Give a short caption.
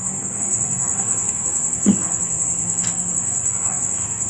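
Occasional light metallic clicks and clinks of valve-train parts and tools being handled on a Ford 302 V8's cylinder head during assembly.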